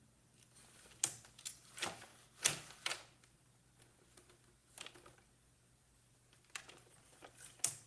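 Louet Erica table loom clacking during plain weave: sharp wooden knocks as the shed is changed and the beater is brought against the cloth. They come irregularly in small clusters of two or three, the loudest about two and a half seconds in.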